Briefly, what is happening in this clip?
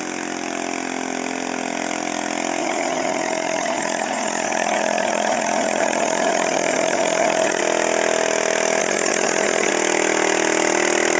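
Modified John Deere garden pulling tractor's small engine running hard while pulling a weight sled.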